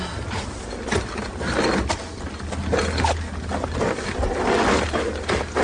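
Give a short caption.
A suitcase dragged over rough asphalt, giving a continuous clattering rattle and scrape.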